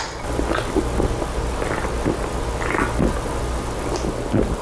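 The hiss of a Kirin Ichiban beer can's ring-pull, dying away in the first moment, then faint irregular gulps and clicks as the beer is drunk from the can.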